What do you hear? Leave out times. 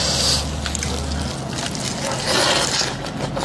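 Crisp lettuce leaves rustling and crackling as meat is wrapped in them by plastic-gloved hands.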